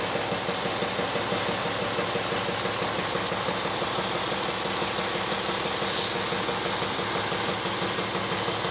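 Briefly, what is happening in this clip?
Caterpillar 3306DI turbocharged inline-six diesel engine idling steadily with an even, rapid firing pulse.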